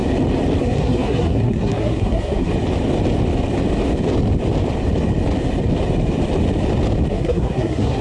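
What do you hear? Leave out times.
Passenger train running at speed, heard from an open carriage window: a steady rolling noise of wheels on the rails mixed with rushing air.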